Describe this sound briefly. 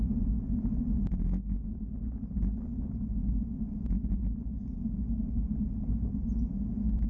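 Steady low rumble of a vehicle riding along a road, recorded by an action camera mounted on it, with a few faint ticks and clicks scattered through.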